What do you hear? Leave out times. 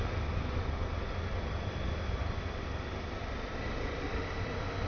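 Motorcycle running steadily on the road, engine and road noise heard from on board the bike.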